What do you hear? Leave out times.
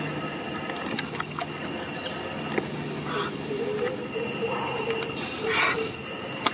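Steady high-pitched insect chorus.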